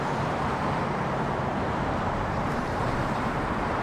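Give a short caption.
Jet roar of an Air France Airbus A380's four Engine Alliance GP7200 turbofans as the airliner passes low overhead on final approach.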